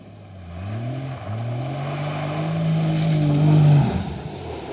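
Jeep Cherokee XJ engine accelerating hard on a dirt road. Its pitch climbs, drops back at an upshift about one and a half seconds in, then climbs again to a peak before the driver backs off near the end. A hiss of tyres throwing loose dirt rises along with the peak.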